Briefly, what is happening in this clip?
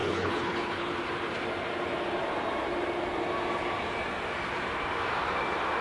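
Twin turbofan engines of a Boeing 767-200ER running up to takeoff thrust, with a whine that rises in pitch over a steady engine noise.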